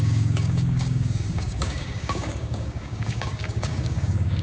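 Badminton rackets striking a shuttlecock in a rally: several sharp clicks about a second apart. Under them runs the low, steady hum of a vehicle engine, loudest at the start and again near the end.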